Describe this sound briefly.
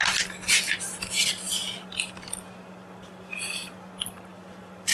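Paper packet crinkling and rustling as fingertips in rubber finger cots unfold and handle it, with many small crackles.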